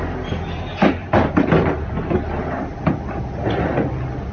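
Hard plastic DeWalt tool carrying case handled on a counter: a few sharp clunks and clicks, the loudest about a second in, followed by lighter knocks.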